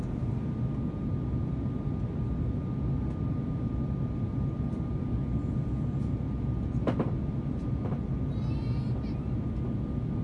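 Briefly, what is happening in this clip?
Steady low rumble of cabin noise inside an Airbus A350 in flight: airflow and its Rolls-Royce Trent XWB engines heard from a window seat.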